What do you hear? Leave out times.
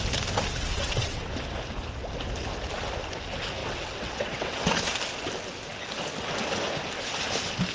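Water splashing and sloshing as a herd of African elephants rolls and wades in a shallow waterhole, with frequent irregular louder splashes.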